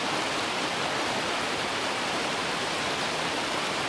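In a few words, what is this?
river rapids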